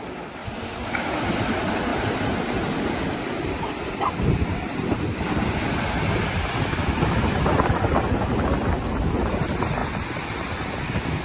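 Surf breaking and washing up a sandy, pebbly beach, with wind buffeting the microphone; the sound grows louder about half a second in.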